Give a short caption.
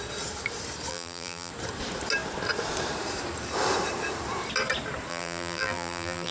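Aluminium pressure cooker pot being handled and tilted while oil is rubbed over its inside by hand: occasional light knocks and clinks of metal.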